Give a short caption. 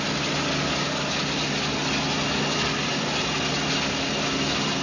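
Class 42 Warship diesel-hydraulic locomotive D821 under power: a steady low engine drone, with a high whine rising slowly in pitch as it gains speed.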